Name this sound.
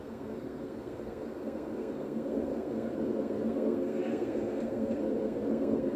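aircraft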